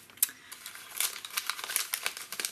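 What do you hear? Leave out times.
Brown kraft-paper parcel wrapping crinkling and crackling in irregular bursts as the package is handled and turned over.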